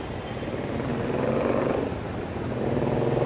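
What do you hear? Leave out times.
Steady city road traffic noise.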